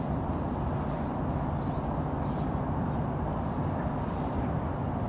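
Steady low rumble of outdoor background noise, with a faint steady hum underneath.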